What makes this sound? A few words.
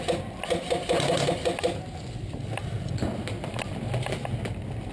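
airsoft gun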